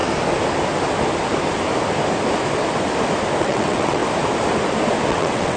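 Shallow mountain stream flowing, a steady rush of water.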